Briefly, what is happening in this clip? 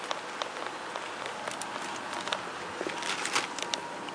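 Handling noise from a handheld phone camera being moved: irregular sharp clicks and crackles over a steady background hiss.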